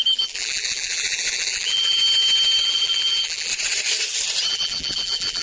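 A pigeon fancier whistling a high call, wavering at first, then held steady for about a second and a half, then wavering again near the end, over a continuous rapid rattle of seed shaken in a plastic feed jar: the usual way of calling a returning racing pigeon down off the roof and into the loft trap.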